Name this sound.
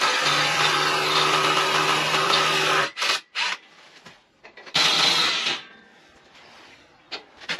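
power tool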